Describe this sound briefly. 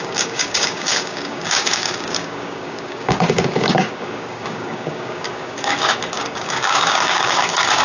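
Plastic 3x3 speed cube being turned fast by hand, its layers clicking and clattering in quick runs. Two short pauses, each broken by a few single louder knocks.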